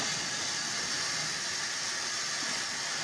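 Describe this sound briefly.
Large carpenter's band saw running and ripping a log lengthwise into boards: a steady, loud hissing cutting noise whose character shifts a few times as the cut goes on.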